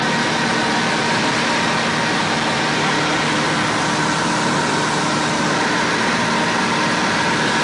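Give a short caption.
Cessna 172's upgraded 180-horsepower four-cylinder piston engine and propeller droning steadily in flight, heard loud inside the cabin.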